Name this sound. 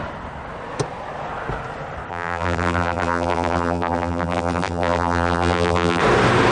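car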